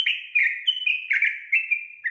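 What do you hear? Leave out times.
Yellow-vented bulbul singing: fast runs of warbling notes that rise and fall in pitch, in three long phrases separated by brief pauses.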